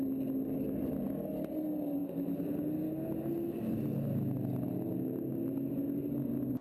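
Classic racing cars' engines running hard on a race track, a loud, dense drone whose pitch creeps slowly upward. It cuts off abruptly near the end.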